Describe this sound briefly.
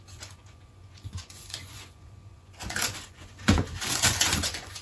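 Kitchen knife cutting through a set, chocolate-topped peanut slab and scraping over baking paper, in several bursts of cutting with short pauses between them.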